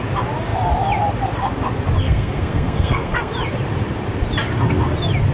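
Poultry clucking, with one wavering call about half a second in and a scatter of short, falling high chirps from birds, over a low steady rumble.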